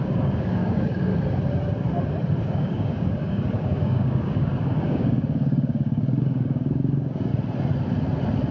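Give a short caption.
Motorcycle engine running with road noise while riding through slow, dense city traffic, heard from the rider's own bike.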